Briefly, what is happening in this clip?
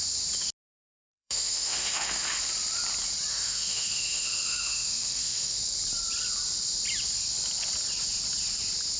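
A steady, high-pitched chorus of insects shrilling without a break.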